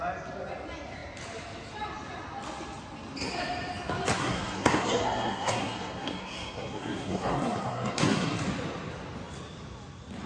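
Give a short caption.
Badminton play in a large echoing hall: sharp, irregular knocks of rackets striking a shuttlecock and feet on the court, with players talking.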